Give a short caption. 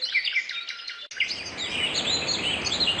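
Birdsong ambience: many small birds chirping and trilling.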